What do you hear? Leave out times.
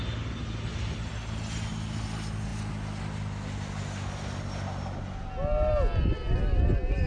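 The four turbofan engines of a BAe 146 jet airliner run steadily as it rolls along a gravel runway.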